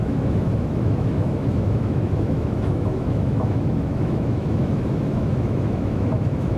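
Metro station escalator running: a steady low mechanical rumble from the moving steps and drive.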